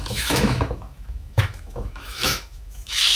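A plastic paper trimmer is slid across a craft tabletop and set down, and cardstock is laid on it: a few light knocks among soft sliding and paper-handling noise.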